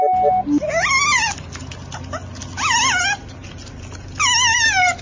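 Pet otter squeaking three times in high, wavering, whiny calls, each under a second long, while food is held out to it: begging.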